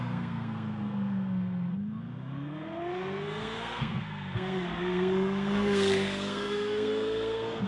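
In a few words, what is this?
car exhaust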